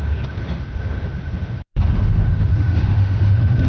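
Steady low background rumble with a thin steady high whine and a few light clicks, cut off by a brief dropout about halfway through.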